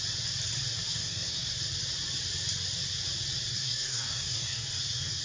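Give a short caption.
Steady high-pitched drone of insects in a forest, unbroken throughout, with a low steady hum underneath.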